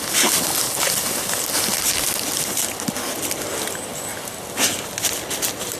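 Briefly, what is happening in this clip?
Boots shifting on wet grass and a roe deer carcass being moved about on the ground: soft rustling with scattered short knocks.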